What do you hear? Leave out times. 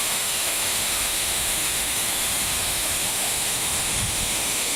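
Waterfall's falling and rushing water: a steady rushing noise with no pitch.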